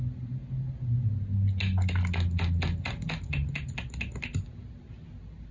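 Rapid run of light clicks, about five a second for nearly three seconds, from a nearly empty lip plumper container being worked to get product out.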